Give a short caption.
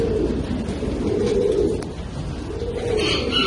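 Domestic pigeons cooing over and over in low, rolling coos.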